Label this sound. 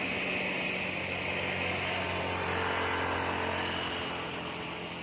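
vehicle engine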